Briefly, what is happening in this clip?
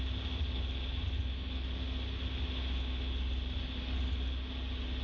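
Fishing boat's engine running steadily while trolling, a deep even drone with a steady hum over it and no change in speed.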